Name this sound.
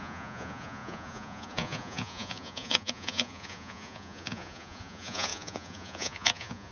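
clicks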